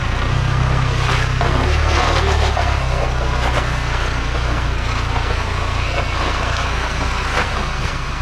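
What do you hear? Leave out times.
Mahindra Thar's diesel engine running at low speed as the jeep crawls over a rough dirt and rock trail.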